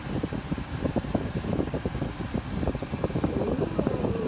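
A car's air-conditioning fan blowing steadily.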